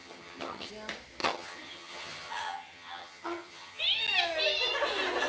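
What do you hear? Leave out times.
Voices of a small group in a room.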